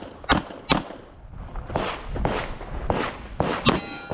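Handgun shots fired in an irregular string during a shooting stage: several sharp cracks, some only half a second apart, others after pauses of about a second. A short ringing tone sounds near the end.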